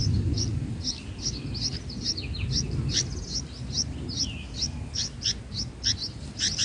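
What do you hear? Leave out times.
Bulbul nestlings begging to be fed.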